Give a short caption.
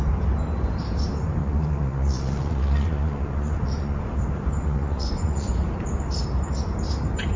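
Wild birds calling: many short, high chirps scattered throughout, over a steady low rumble.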